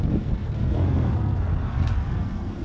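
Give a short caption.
Wind buffeting the microphone: a loud, choppy low rumble with a hiss over it.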